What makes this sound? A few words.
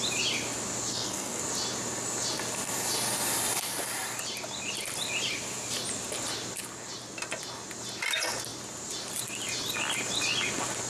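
outdoor ambience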